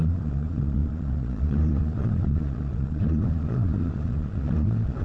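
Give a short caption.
Low, steady rumble inside a stationary car with the engine running, while gusty wind buffets it in a rainstorm and the windshield wipers sweep with faint knocks.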